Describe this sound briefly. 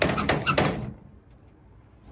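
Hacksaw cutting through heavy-duty 2-inch PVC pipe at an angle, in quick rasping back-and-forth strokes.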